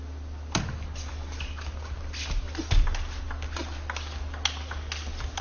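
Table tennis rally: the ball clicks sharply off rackets and table in quick, irregular succession, starting about half a second in, over a low steady hum.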